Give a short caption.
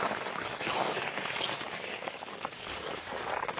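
Crunching and crackling of feet on dry snow frozen hard at about minus 45 °C, a dense, steady crackle.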